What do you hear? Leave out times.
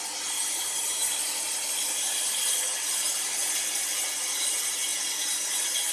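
Angle grinder with a 100 mm carbide-tipped circular saw blade, mounted on a CNC router, running steadily as it cuts lengthwise through aluminium plate under a mist coolant spray, with a steady hiss and a constant low hum, heard through the machine's closed enclosure.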